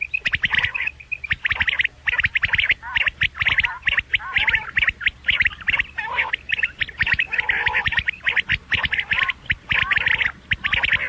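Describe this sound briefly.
Rain quail calling: a rapid, unbroken series of short, sharp, high calls, one after another, pausing only briefly now and then.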